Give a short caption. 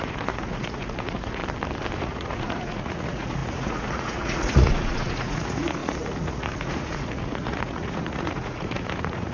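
Steady rain falling on wet city pavement and street, a continuous patter with many small drop ticks.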